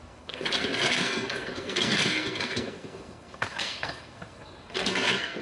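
Ratchet wrench clicking in quick runs, working the 19 mm oil drain plug loose on the engine sump, with a pause and a sharp click between the two runs.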